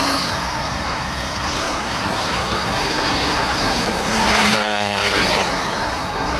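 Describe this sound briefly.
ALZRC Devil Fast 450 SDC electric RC helicopter flying 3D aerobatics: a steady motor whine with rotor blades swishing, rising and falling in pitch and loudness as it swoops past several times.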